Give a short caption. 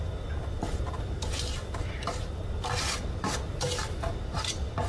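Shredded chicken being swept by hand off a metal sheet pan into a skillet: soft scraping and rustling, with scattered light clicks and taps of metal on the pan, over a low steady hum.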